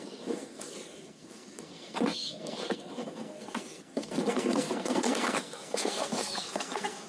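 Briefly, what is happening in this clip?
Cardboard laptop box being handled and opened by hand.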